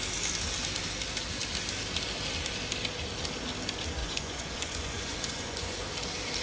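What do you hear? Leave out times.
Kato Pocket Line N-scale steam locomotive running on Tomix track: a quiet motor hum under a stream of light, irregular clicks as its wheels and the cars behind it roll over the rails.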